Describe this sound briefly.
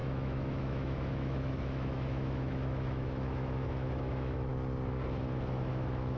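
Lexmoto Viper 125's single-cylinder four-stroke engine running under load while riding, with wind and road rush on the microphone.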